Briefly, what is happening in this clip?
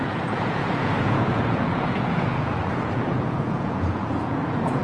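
Skate wheels rolling over rough pavement.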